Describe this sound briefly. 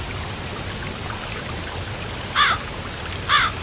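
Steady rushing-water ambience.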